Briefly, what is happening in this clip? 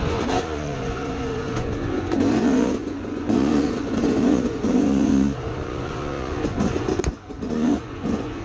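Dirt bike engine revving up and dropping back again and again as the rider works through the gears on a rough trail, heard from on the bike.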